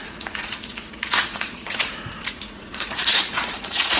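A foil trading-card pack wrapper being torn open and handled by hand: irregular crinkling and crackling, loudest about three seconds in.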